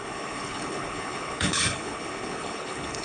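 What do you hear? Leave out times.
Coconut milk being poured over string hoppers (noolappam) in a steel bowl: a faint, steady pour.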